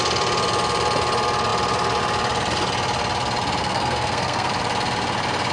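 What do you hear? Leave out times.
Film projector running, a steady mechanical whir with a constant hum in it.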